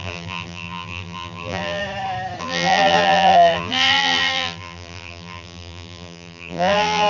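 Lambs bleating four times: a short bleat about one and a half seconds in, two longer, louder quavering bleats just after, and another starting near the end.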